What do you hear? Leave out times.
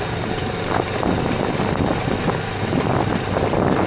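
Motorcycle ridden slowly over cobblestones, heard from a helmet-mounted camera: the engine running under a steady rush of wind noise.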